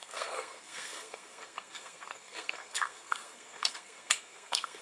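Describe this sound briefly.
Close-up eating sounds: chewing with many sharp wet mouth clicks, and fingers mixing and squishing rice and curry on a metal plate, with a few longer squelching rustles.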